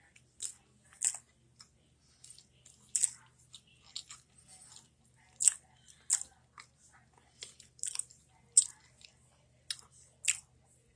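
Close-up chewing and biting of a Mrs. Freshley's peanut butter cupcake: soft, irregular mouth clicks and smacks, about one or two a second, over a faint steady low hum.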